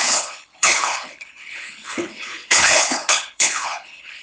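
Metal spatula stirring chicken masala frying in a steel pan: four sharp scraping strokes, each fading over about half a second.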